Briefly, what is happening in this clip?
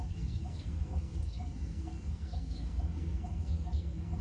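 Diesel-hauled freight train approaching.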